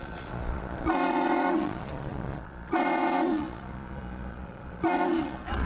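Air train horn mounted on a car roof, blowing three short blasts about two seconds apart, each a loud chord of several held pitches lasting under a second.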